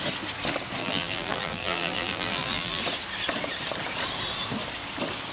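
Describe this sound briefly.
Electric radio-controlled monster trucks running flat out across a dirt track: motors and gears whining and tyres scrabbling on the dirt, with short knocks as they bounce over the ramps.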